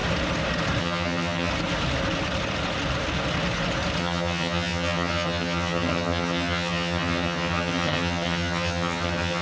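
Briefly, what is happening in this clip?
Rock picker converted from a potato digger, running behind a tractor with its chain bed sifting soil and stones: a loud, steady mechanical clatter.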